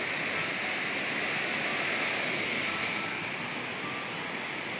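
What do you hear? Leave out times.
Very loud, steady rushing of a swollen, silt-laden river in flood, its turbulent water churning below a bridge. The flood comes from a dam releasing its water.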